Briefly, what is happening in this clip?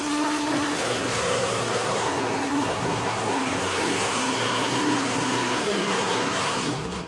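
Lifted mud trucks' engines running at high revs as they dig through mud, the pitch holding steady with brief dips when the revs drop.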